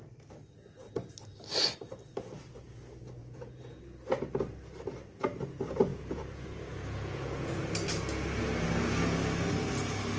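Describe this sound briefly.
Hard plastic back cover of an Aiwa LED TV being worked at with a screwdriver and handled: irregular clicks, knocks and scrapes.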